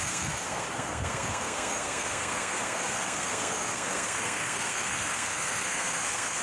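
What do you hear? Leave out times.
Fountain jet splashing down into its basin close by: a steady, unbroken rush of falling water.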